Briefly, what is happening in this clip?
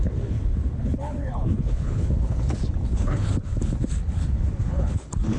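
Kawasaki KLX-230R's air-cooled single-cylinder engine running at low revs, a steady low rumble, with wind noise on the microphone; the rider finds something wrong with its throttle.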